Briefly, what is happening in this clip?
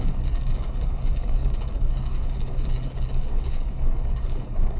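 Car interior noise while driving slowly on a dirt and gravel road: a steady low rumble from the engine and the tyres on the gravel.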